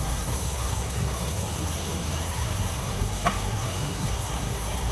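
Wooden rolling pin rolling paratha dough back and forth on a wooden board, heard as a steady low rumble. A brief faint squeak comes a little past the middle.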